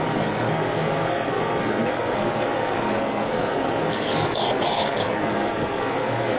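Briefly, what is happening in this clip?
Steady hiss of background noise with a faint constant high whine.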